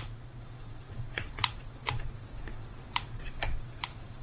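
Light, irregular clicks and taps, about ten in all, as small sewing notions such as a needle threader and a spool of thread are handled and fitted into a cardstock sewing box.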